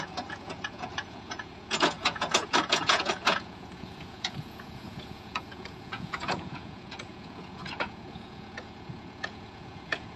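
JCB backhoe loader's diesel engine running steadily while the digger arm works, with a rapid clatter of sharp knocks about two seconds in and scattered single knocks after.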